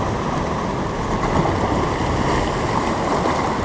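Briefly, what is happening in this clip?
Sea surf and wind noise buffeting the microphone, a steady rushing hiss.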